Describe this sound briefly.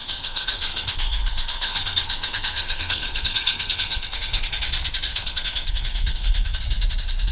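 Gas-fired live-steam garden-railway locomotive running with its goods train: a steady hiss and mechanical running noise, over a low rumble that rises and falls.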